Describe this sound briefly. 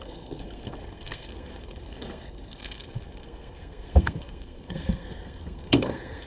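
Fishing tackle handled in a small boat.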